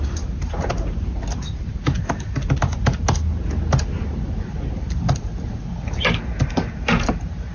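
Keys of a Casio PB-300 pocket computer being pressed one after another: a string of soft, irregular clicks as a line is typed in, with a couple of firmer presses near the end.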